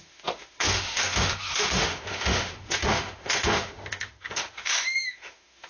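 A door is banged shut again and again against a plastic CD jewel case wedged at the door frame, crushing it: a rapid run of heavy thuds about half a second in, then a short squeak near the end.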